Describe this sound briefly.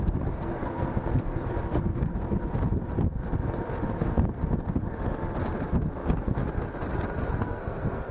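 Yamaha DragStar Classic's V-twin engine running at a steady cruise while the motorcycle is ridden along the road, mixed with wind buffeting on the microphone. No sharp revving or gear changes stand out; the engine note drifts only slightly.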